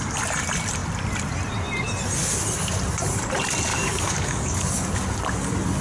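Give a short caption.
Wind on the microphone and birds chirping by a lake, with small water splashes and a few sharp clicks while a hooked tench is played in at the bank.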